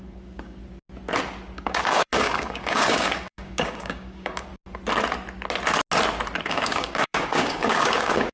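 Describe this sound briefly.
Rummaging through a box of coloured pencils, a quick jumble of clatters and rustles, while searching for a blue one.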